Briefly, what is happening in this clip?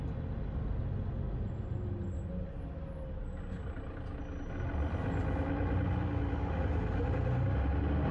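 Mercedes-Benz Citaro FL bus on the move, its OM906hLA six-cylinder diesel and ZF Ecomat automatic gearbox heard from inside the passenger saloon.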